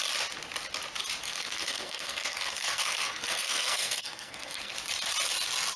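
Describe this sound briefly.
Striped gift-wrapping paper crinkling and rustling as a small present is unwrapped by hand. It makes a dense crackle, with several louder rustles.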